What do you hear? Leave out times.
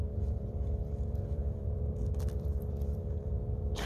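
Wind rumbling on the microphone over a steady low drone.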